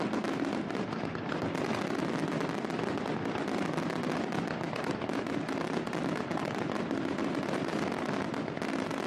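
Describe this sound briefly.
Aerial fireworks going off in an unbroken barrage: shell bursts and crackle follow one another so closely that there are no pauses between them.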